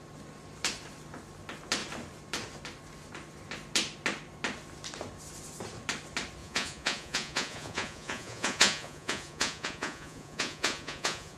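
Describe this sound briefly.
Chalk tapping and scraping on a blackboard as a line of text is written: a long, irregular run of sharp taps, over a faint steady hum.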